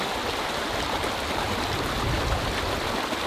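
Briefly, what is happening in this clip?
A small mountain stream rushing steadily over stones.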